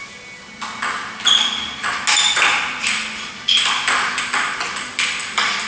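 Table tennis rally: the ball clicking sharply off the rackets and the table in quick alternation, several hits a second, starting about half a second in.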